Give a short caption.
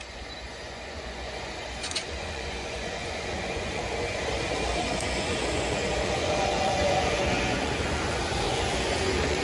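CP UTE electric multiple-unit passenger train approaching and passing close by, its rumble and wheel noise growing steadily louder as the carriages roll past.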